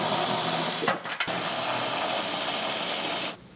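Power ratchet running as it spins nuts off the fender fasteners, stopping briefly about a second in and then cutting off after about three and a half seconds.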